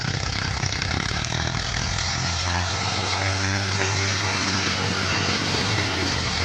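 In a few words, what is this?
tractor engine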